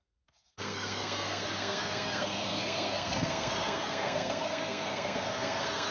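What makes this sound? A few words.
vacuum cleaner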